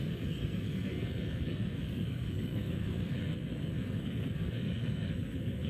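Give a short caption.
A passing CSX train running steadily, a continuous rumble of rail and wheel noise with no breaks.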